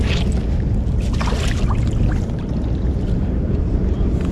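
Wind buffeting the microphone: a steady low rumble, with a few faint light knocks or splashes above it.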